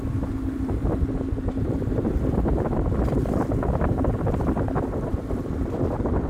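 Wind buffeting the microphone on the deck of a sailboat motoring along. Under it runs a low steady hum from the boat's engine.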